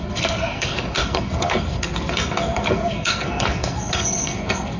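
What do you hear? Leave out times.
Ratchet socket wrench turning a bolt on a motorcycle's plastic rear fender, giving a string of sharp clicks at uneven spacing as the bolt is worked tight.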